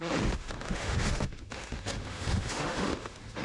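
Cardboard boxes scraping and shuffling against each other, with plastic stretch wrap crinkling, as a box is dug out of a packed bin of boxes. Irregular rustles and scrapes with a few dull knocks.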